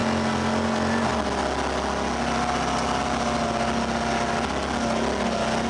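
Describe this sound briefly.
Honda Pioneer 1000 side-by-side on snow tracks, its parallel-twin engine running steadily under way, heard from inside the cab.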